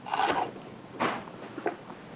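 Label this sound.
knife chopping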